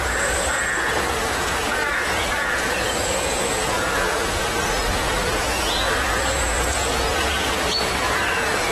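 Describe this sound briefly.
Outdoor birds calling.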